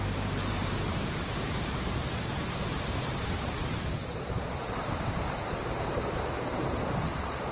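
Steady rush of a shallow stream's water, with wind buffeting the microphone as an uneven low rumble.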